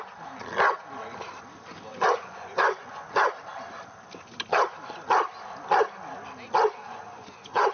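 A 14-month-old American Bulldog barking about ten times in quick groups of two or three, with short pauses between the groups. The dog is barking at a helper during its first session of protection table work.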